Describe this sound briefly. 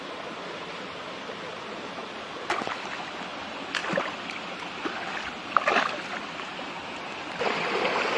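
Shallow stream running over rocks.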